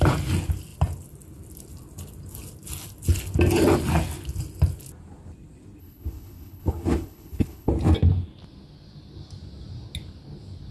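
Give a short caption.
Cooking sounds: corn kernels poured into a metal pot and stirred with a wooden spatula.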